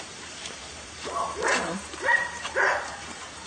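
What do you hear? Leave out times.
A dog barking in several short, separate barks.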